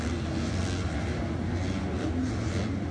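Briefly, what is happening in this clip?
A pack of 250cc four-stroke supercross motorcycles running and revving together around a dirt track, many engines blending into one steady, loud sound.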